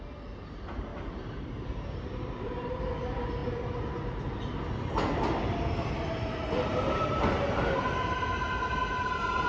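New York City subway train coming through the station, its rumble growing louder, with several steady whining tones that set in partway through and a few sharp clunks over the rails.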